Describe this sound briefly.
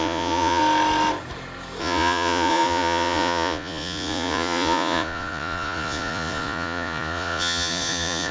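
Small lathe motor humming steadily while a hand turning tool cuts a spinning acrylic duck call insert. The cutting scrape comes in passes.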